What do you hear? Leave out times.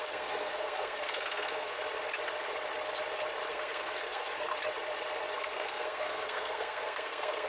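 Steady machine hum with a constant tone, with scattered light clicks and knocks of hand tools on a commercial gas range's steel burner parts.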